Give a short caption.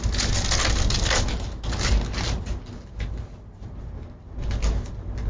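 Plastic wrapper of a trading-card pack crinkling and tearing as it is opened, in quiet, irregular rustles, with cards being handled.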